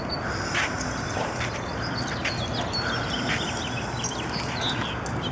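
A Bouvier des Flandres running on dirt and grass: scattered soft paw falls over a steady outdoor background, with a few short high chirps.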